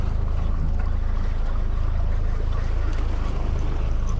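Outboard motor running steadily at trolling speed, a low even hum, with water rushing past the hull and wake.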